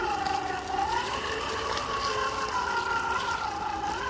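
Electric drivetrain of a 1/10 scale Element RC Enduro crawler with a Hobbywing Fusion 1800kv brushless motor, whining steadily as it crawls at low speed. The pitch rises about a second in, holds, and dips again near the end as the throttle changes.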